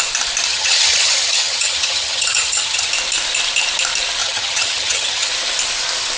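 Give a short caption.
Onions, spring onion and beef stock sizzling and crackling in a hot wok as oyster sauce is spooned in.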